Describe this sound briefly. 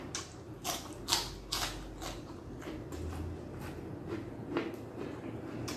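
A person chewing crunchy food such as pork rinds and raw vegetables, with many sharp, irregular crunches throughout.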